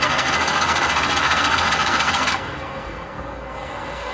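Vehicle starter motor cranking the engine with a loud, rapid whirring rattle that starts suddenly and cuts off after about two and a half seconds. A quieter steady engine rumble remains.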